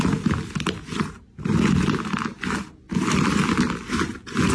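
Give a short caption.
Hands pressing, poking and kneading slime: dense sticky crackling and popping.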